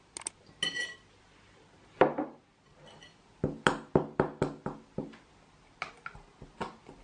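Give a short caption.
A metal spoon clinking and scraping against a glass mixing bowl as eggs and olive oil are stirred into flour for pasta dough. The taps come in quick, irregular runs.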